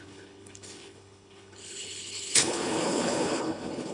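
Handheld butane torch being lit: a faint gas hiss starts, a sharp ignition click comes about two and a half seconds in, and the flame then runs with a steady rushing hiss. The torch is lit to pop the air bubbles rising in the wet acrylic paint.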